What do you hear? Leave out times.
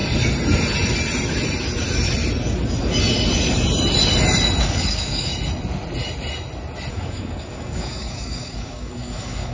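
Freight train of autorack cars rolling past: a steady rumble of steel wheels on rail with high-pitched wheel squeal on the curve.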